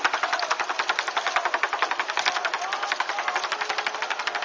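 Small outboard motor on a motor launch, running with a rapid, even putter that slowly fades as the boat moves away.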